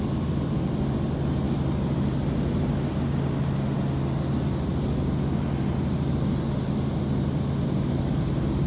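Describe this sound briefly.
Helicopter in flight, its engine and rotor running steadily: a constant low hum under an even rushing noise.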